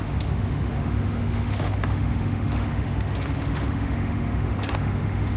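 Steady low rumble of city traffic, with a few scattered faint clicks and ticks over it.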